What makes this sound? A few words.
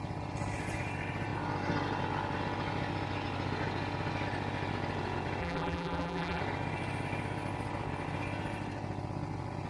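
snowmobile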